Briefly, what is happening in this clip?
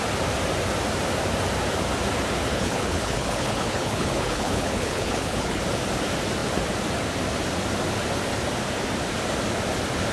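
Mountain stream rushing over and between rocks: a steady, even roar of water.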